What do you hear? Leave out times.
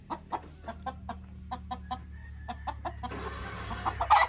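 Chickens clucking in a run of short repeated calls, with a rooster crowing among them, over a low steady hum.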